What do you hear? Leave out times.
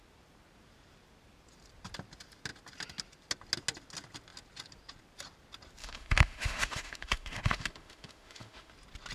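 Snook flopping and being grabbed on a fiberglass boat deck: a string of slaps, knocks and rattles.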